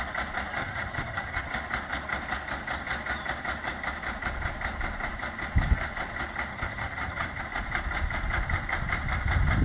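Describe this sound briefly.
Boat engine running with a steady rhythmic chug.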